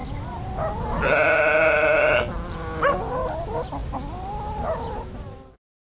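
A sheep bleats once, a single loud wavering call of about a second, over a faint background with a few thin chirps; the background cuts off suddenly near the end.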